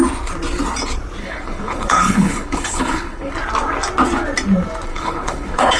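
A few faint knocks and clinks of a saucepan of tea being handled on a gas stove, three in all, over a steady low hiss.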